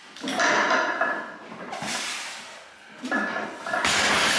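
Loud vocal efforts and forceful breaths of a strongman bracing for and pulling a 250 kg raised deadlift. Strained, pitched shouts come about half a second in and again near the end, with a hissing breath around two seconds in.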